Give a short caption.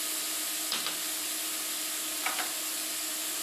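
Beef burger patties sizzling on a hot skillet, a steady frying hiss with a few sharp ticks.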